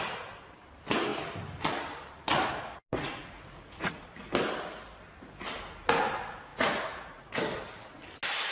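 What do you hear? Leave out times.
Plastic tile-levelling clips being snapped off between porcelain floor tiles by kicks of a work boot.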